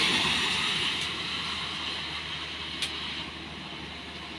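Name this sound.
car tyres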